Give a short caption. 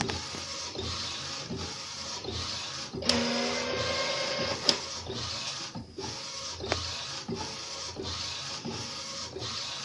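Epson SureColor SC-P600 inkjet printer, converted for direct-to-garment printing, with its print-head carriage shuttling back and forth as it prints.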